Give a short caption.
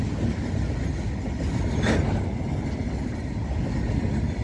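Freight wagons of a goods train rolling past at speed.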